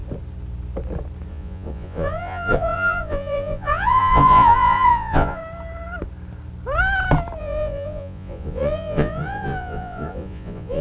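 A puppeteer's voice giving a baby dragon puppet wordless, squeaky babbling calls, each rising and then levelling or falling, with the longest held about a second and a half near the middle. Light knocks of toy blocks being pushed about run under the calls.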